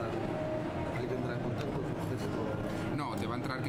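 Voices talking over a steady background rumble of a busy, noisy hall.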